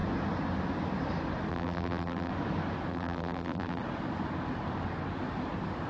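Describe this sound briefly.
Steady roar of freeway traffic mixed with the jet engines of a Boeing 737 airliner on final approach.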